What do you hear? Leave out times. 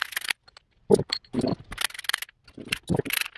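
Steel parts of an exhaust pipe expander tool clinking and scraping as they are handled and taken apart: irregular sharp clicks and knocks with a few short scrapes.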